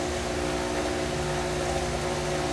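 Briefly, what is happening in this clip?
Stand mixer motor running steadily on its lowest stir speed, an even hum, as it beats eggs into creamed butter and sugar for a pound cake batter.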